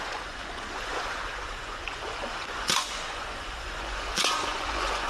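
Umarex Legends M712 CO2 blowback BB pistol (a Mauser C96 replica) firing two single shots, each a sharp crack, about a second and a half apart.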